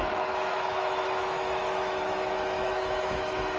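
Arena goal horn sounding a steady chord of several held tones, signalling a goal, over a cheering crowd.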